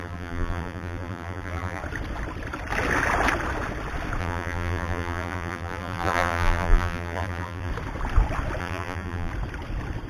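Wind rumbling on the microphone over water washing against a rocky shore, with two brief louder washes about three and six seconds in.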